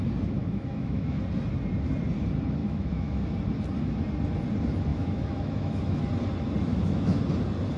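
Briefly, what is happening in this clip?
Pesa Twist low-floor tram running along a street track and passing close by: a rumble of wheels on rail that swells as it comes near, with a high electric whine over it that fades and falls slightly in pitch as it moves away.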